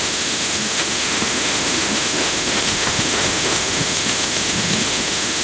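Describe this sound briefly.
Freezing rain mixed with small hail coming down steadily: a continuous hiss sprinkled with fine ticks of drops and pellets striking.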